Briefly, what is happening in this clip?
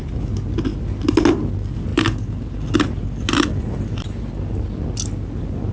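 Soft, crispy freezer frost being bitten and chewed: separate crunches, one after another, in two runs.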